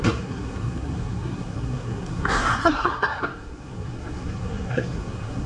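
A man's brief groans and a louder strained vocal outburst about two seconds in, as he reacts to a bad taste, over a steady low room hum.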